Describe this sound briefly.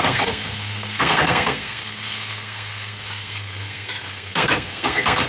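Chicken pieces and garlic chives sizzling in a hot stainless steel skillet.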